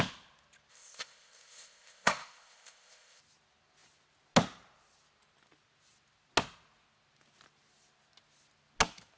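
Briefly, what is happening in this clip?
Rinaldi Calabria 700 g axe chopping a felling notch into a standing tree trunk.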